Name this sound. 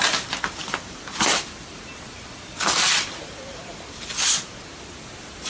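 cat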